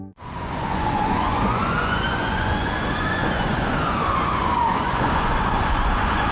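City traffic noise with an emergency-vehicle siren wailing, its pitch rising slowly and then falling back.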